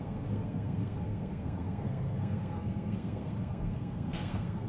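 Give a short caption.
Mobility scooter's electric drive running as it rolls slowly along, a steady low rumble with a faint, even whine.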